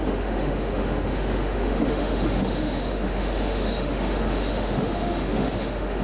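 Train running along the rails: a steady rumble with a few irregular knocks from the wheels, and a faint high wheel squeal through the middle as it rounds a curve.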